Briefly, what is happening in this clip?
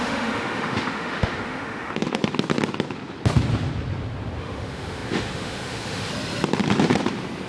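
Fireworks display: single sharp bangs of bursting shells, mixed with several quick runs of rapid crackling from crackle effects.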